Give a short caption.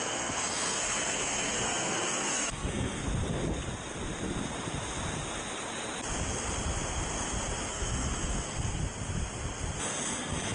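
Rushing whitewater of a river rapid, heard close up from a kayak paddling through it, a steady dense roar that shifts abruptly a few times.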